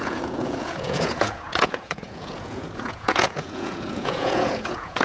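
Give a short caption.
Skateboard wheels rolling over concrete and asphalt, broken by many sharp clacks of the board striking the ground.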